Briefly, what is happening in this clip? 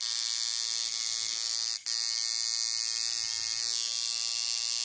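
Coil tattoo machine running, its armature bar buzzing against the contact screw in a steady electric buzz.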